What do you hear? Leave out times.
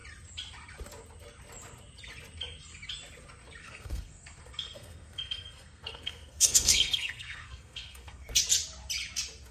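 A flock of budgerigars chattering.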